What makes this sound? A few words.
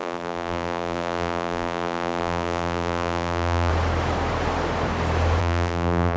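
river water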